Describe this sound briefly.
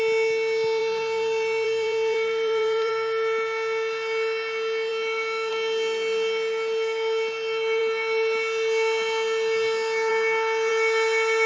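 An alarm siren holding one loud, steady tone without rising or falling.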